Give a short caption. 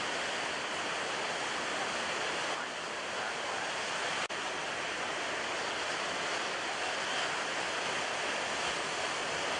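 Ocean waves blended with brown noise.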